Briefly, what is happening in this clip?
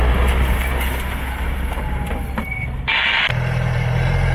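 Engines of off-road 4x4 pickups. A Mitsubishi L200 runs as it drives down a steep dirt slope.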